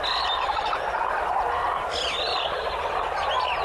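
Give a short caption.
Night chorus of many frogs calling at once, a dense, steady mass of overlapping calls with scattered higher chirps.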